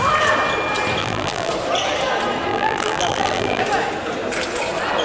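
Sabre fencing footwork and blade contact: shoes stamp on the piste and sabre blades clash in sharp scattered clicks, with voices echoing in a large hall.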